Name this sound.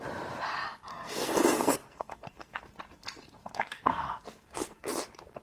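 eating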